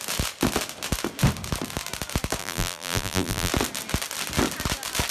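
Ground-level fireworks going off close by: a rapid, unbroken barrage of sharp cracks and bangs over a steady crackling hiss.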